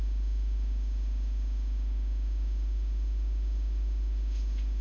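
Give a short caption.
Steady low electrical hum with a faint buzzing tone, unchanging throughout, with a few faint ticks.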